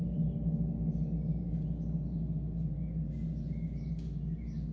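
Large gong, played with a soft mallet, ringing with a deep sustained hum of several low tones that slowly fades.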